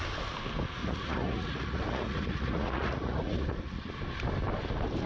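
Wind rumbling on a helmet camera's microphone, with scattered knocks and rustles from ski gear being handled close by.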